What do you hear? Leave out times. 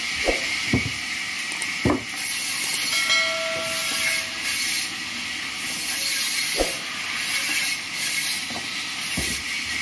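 Vertical bandsaw cutting timber slabs: a steady high hiss from the blade in the wood that swells and eases as each slab is pushed through.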